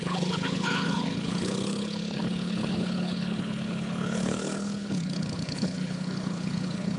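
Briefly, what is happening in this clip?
Motorcycle engine of a tricycle running steadily, heard from the sidecar while riding along.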